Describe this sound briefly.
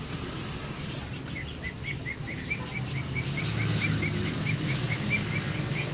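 A puppy digging in loose soil with its front paws, scratching and scraping the earth.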